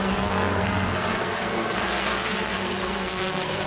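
Engines of several Super Truck racing pickups running hard around a short oval, a steady mix of overlapping engine tones; one tone drops a little in pitch near the end.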